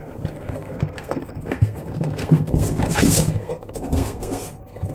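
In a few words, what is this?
puppy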